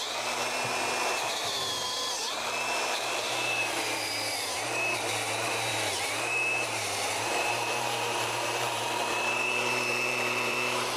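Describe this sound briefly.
Cordless drill and cordless angle grinder running wire brushes against rusty steel, scrubbing rust off a car's underbody and brake parts. The motors whine steadily, their pitch wobbling as the brush is pressed on.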